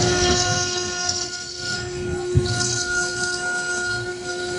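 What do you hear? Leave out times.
CNC stone-carving router's spindle running with a steady whine while its engraving bit cuts into a white stone slab, over a continuous high, gritty hiss from the cutting.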